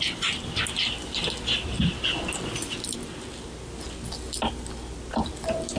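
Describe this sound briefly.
Sulcata tortoise biting and chewing kale leaves: irregular crisp crunches and small wet clicks.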